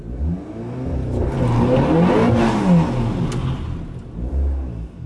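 Volkswagen Golf R's turbocharged four-cylinder engine revving, its pitch rising and falling several times and loudest about halfway through, heard from inside the cabin.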